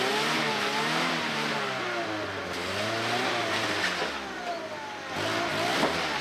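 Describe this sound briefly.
Ford Ranger pickup's engine revving up and down again and again, several rises and falls in pitch, as the truck churns through a deep mud rut.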